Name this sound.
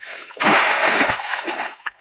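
water splash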